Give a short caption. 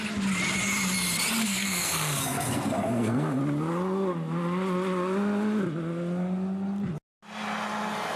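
Skoda Fabia R5 rally car's 1.6-litre turbocharged four-cylinder engine revving hard, its pitch climbing and dropping repeatedly with throttle and gear changes.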